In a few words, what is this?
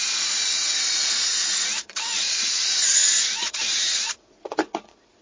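power drill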